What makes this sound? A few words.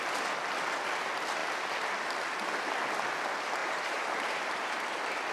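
applause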